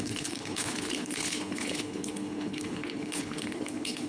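Soft crinkling and small crackles of a plastic piping bag being squeezed as chocolate spread is piped out, over a steady low hum.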